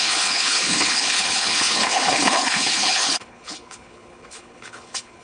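Electric hand mixer running steadily, its beaters whirring through cream cheese in a glass bowl, then switched off abruptly about three and a half seconds in. A few light clicks and knocks follow as the mixer is handled.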